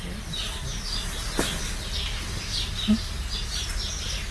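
Small songbirds chirping, short high chirps several a second, over a steady low rumble, with one sharp click about one and a half seconds in.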